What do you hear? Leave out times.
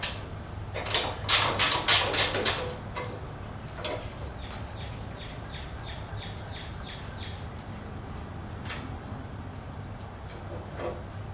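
Hand ratchet wrench loosening a bolt on a garden tractor's steel frame.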